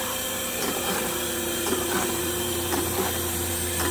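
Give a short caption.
Wahli SO paper feeder running.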